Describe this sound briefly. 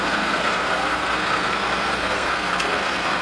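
Steady cabin noise of a car stopped with its engine idling, heard from inside the car.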